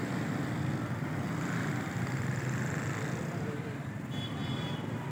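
Busy street ambience: a steady mix of motor traffic and the voices of a crowd, with a brief high tone a little after four seconds in.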